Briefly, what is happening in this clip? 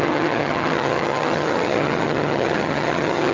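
Dirt late model race cars' V8 engines running at racing speed, a loud, steady, unbroken blend of several engines at once.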